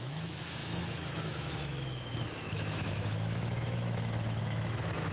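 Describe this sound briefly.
Light Super Stock International pulling tractor's turbocharged diesel engine running at full power down the track.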